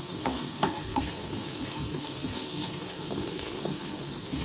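Cumin seeds sizzling and crackling in hot oil in a nonstick kadhai, a steady hiss with scattered small pops, as a spatula stirs them.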